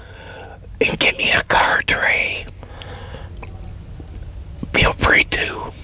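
A man whispering close to a clip-on microphone, in two stretches with a pause between, over a steady low hum.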